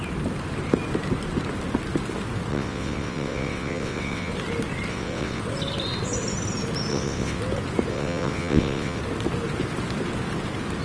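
Steady gentle rain falling on wet leaves and a tabletop, with individual drops landing as sharp clicks now and then. Small woodland birds call faintly in the background, with a short high chirp about five and a half seconds in.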